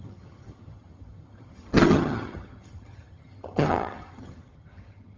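Two loud thuds about two seconds apart, each trailing off in a short echo: a boy striking and kicking a stuffed wrestling dummy lying on a hard floor.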